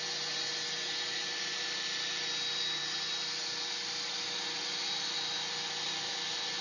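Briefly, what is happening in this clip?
Bosch 1 hp trim-router spindle of a small hobby CNC router running at speed with a steady whine.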